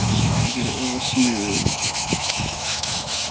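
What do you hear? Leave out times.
Fine-grit sandpaper rubbed back and forth by hand over a primed patch on a plastic golf cart body panel, in quick scratchy strokes.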